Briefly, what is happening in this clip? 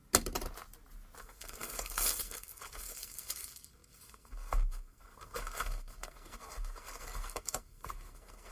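Foil trading-card pack wrappers tearing and crinkling.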